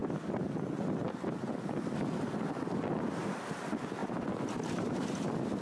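Wind rushing steadily over the microphone at the window of a moving city bus, mixed with the rumble of the bus and traffic.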